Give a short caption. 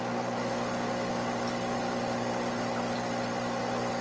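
A steady electrical hum with several fixed tones.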